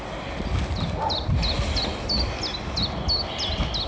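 Plastic kayak hull thudding and scraping on a lawn as it rolls over, the loudest thud about one and a half seconds in. A small bird repeats a short falling chirp about three times a second from about a second in.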